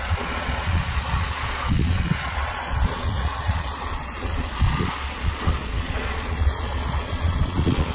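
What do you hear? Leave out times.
Garden-hose spray nozzle on a shower setting spraying water onto loose potting soil, a steady hiss of water.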